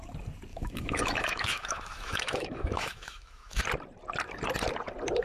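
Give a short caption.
Water sloshing, splashing and bubbling close to the camera, in irregular bursts, as a diver's fins churn the water near the surface and send up clouds of bubbles.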